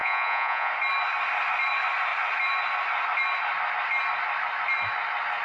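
Model coal train of hopper cars rolling along the track, a steady rolling hiss with a short click about every three-quarters of a second, and one dull thump about four and a half seconds in.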